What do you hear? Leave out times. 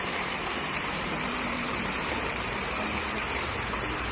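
Tiered stone fountain splashing steadily: water pouring from its bowls and a ring of thin jets falling into the basin.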